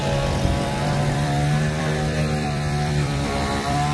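Two-stroke chainsaw held at high speed after revving up, with a steady engine note that briefly eases about three and a half seconds in.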